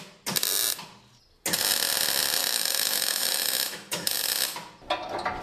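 Demolition breaker hammering concrete in short bursts of about half a second, then one longer burst of about two seconds, ending in scattered clatter and clinks.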